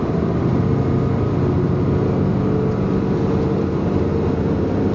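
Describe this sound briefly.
Airport apron bus running and driving, heard from inside its cabin: a steady engine drone whose pitch rises and falls slowly as the bus speeds up and slows on the apron roads.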